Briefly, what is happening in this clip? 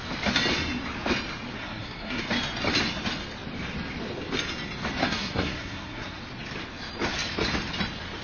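Freight train of boxcars rolling past: a steady rumble of wheels on rail, with repeated clacks as wheels cross the rail joints.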